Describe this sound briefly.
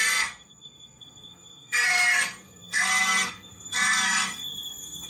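Several mechanical fire alarm horns, including a Simplex 4051 and a Wheelock 34-24, sounding together in the code 3 temporal pattern.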